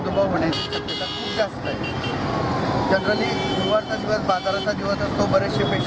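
A man talking close to a microphone on a street, with traffic noise behind him and short vehicle-horn toots about a second in and again around three seconds in.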